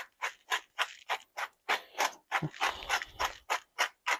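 Handheld pepper grinder being twisted to grind black peppercorns, giving short, faint gritty crunches in a steady rhythm of about three to four a second.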